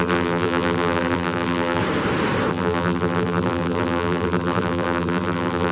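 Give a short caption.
Rushing water, a steady loud roar of a river or falls over rocks, unbroken throughout.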